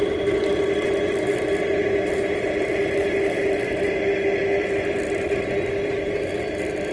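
G scale model freight train rolling slowly past on its track. A steady hum is heard over the rolling noise of the wheels, fading slowly as the locomotive moves away.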